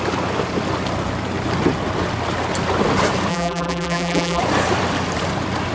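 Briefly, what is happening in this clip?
Wind buffeting the microphone over small waves slapping against a boat's hull, with occasional sharper splashes and a low steady hum underneath.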